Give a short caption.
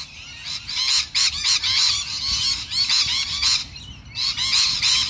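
Rainbow lorikeets calling: a continuous, rapid stream of shrill chattering notes.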